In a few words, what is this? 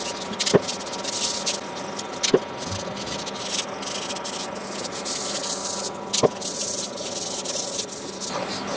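paper towel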